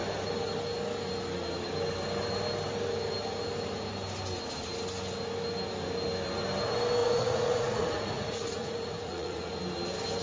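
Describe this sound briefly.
Bissell Swivel upright vacuum cleaner running continuously.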